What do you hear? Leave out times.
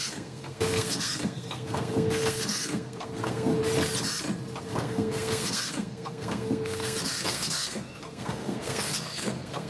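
Automatic pouch packing machine running in its repeating cycle.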